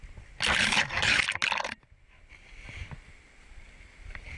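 A kayak's hull scraping and sliding over a grassy bank for about a second and a half, in two or three rough pushes, during a portage. A faint steady rush continues underneath.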